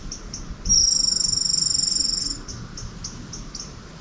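Insects chirping outdoors: short high-pitched chirps repeating about three times a second, joined about a second in by a louder, steady high trill that lasts about a second and a half.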